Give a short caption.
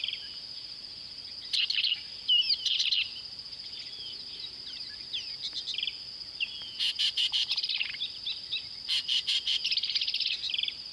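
Several wild birds chirping and calling over a steady high-pitched drone.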